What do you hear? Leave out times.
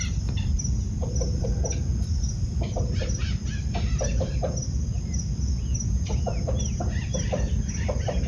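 Farmyard morning sounds.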